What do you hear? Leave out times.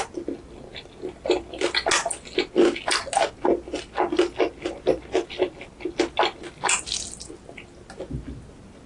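Close-miked eating of jjajang ramen.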